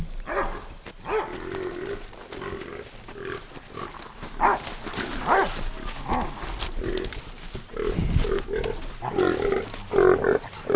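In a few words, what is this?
hog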